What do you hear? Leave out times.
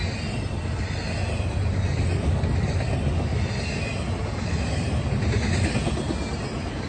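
Double-stack intermodal freight cars rolling past at speed: a steady low rumble of steel wheels on the rails, with fainter high wheel noise above it.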